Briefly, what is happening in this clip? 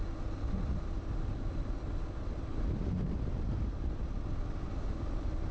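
Triumph Scrambler 1200 XE motorcycle riding at a steady cruise: an even engine note under heavy wind rumble on the helmet-mounted microphone.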